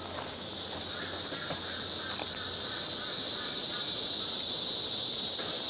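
A steady, high-pitched chorus of insects droning without a break, with a few faint clicks and rustles of movement.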